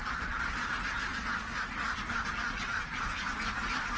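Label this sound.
duck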